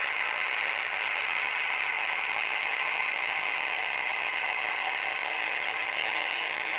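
HO scale freight cars rolling along model railroad track: a steady whir and rattle of small metal wheels on the rails.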